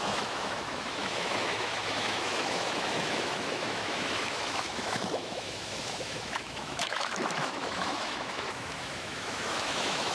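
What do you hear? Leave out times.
Small Gulf surf waves breaking and washing up the sand, with wind on the microphone.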